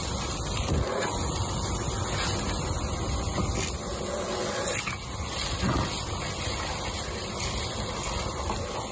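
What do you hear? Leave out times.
Shark DuoClean upright vacuum cleaner running steadily, its wand sucking debris out through the collar of a Hetty vacuum bag, with occasional sharp clicks as bits rattle up the wand.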